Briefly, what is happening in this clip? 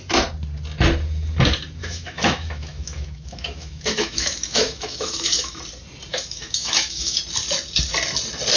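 Handling noise as a CD-ROM drive is worked loose from a Macintosh SE's chassis and front bezel.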